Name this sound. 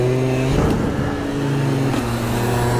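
scooter engine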